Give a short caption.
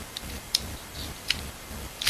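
Small plastic gashapon toy pistol model's moving parts clicking as they are worked by hand.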